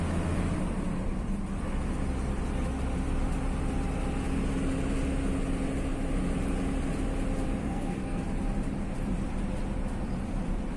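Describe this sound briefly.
Bus engine and road noise heard from inside the cabin while driving on a highway, a steady hum and rumble.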